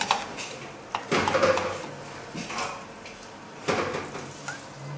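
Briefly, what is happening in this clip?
Metal ladle and metal serving bowl clinking and scraping as broth is dipped and poured, with several sharp clinks that ring briefly.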